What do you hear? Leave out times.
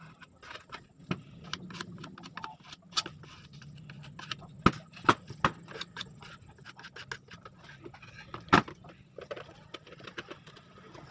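Plywood shelf pieces being handled and worked on a wooden workbench: scraping and rubbing.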